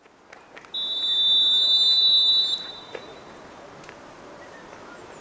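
Referee's whistle, one long steady blast of just under two seconds, blown for kick-off, over the open-air hush of the pitch.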